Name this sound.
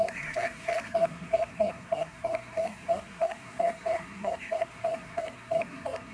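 heart monitor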